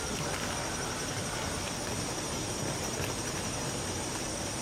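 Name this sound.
fabric rustling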